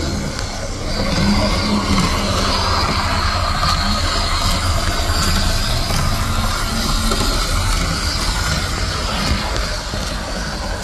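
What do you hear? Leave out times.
Märklin Z-scale BR 89 0-6-0 steam tank locomotive running on its track: a steady mechanical whir from its small electric motor and wheels.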